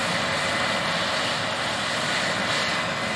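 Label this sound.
combine harvester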